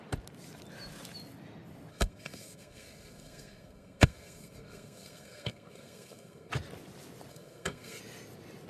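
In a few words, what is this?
pickaxe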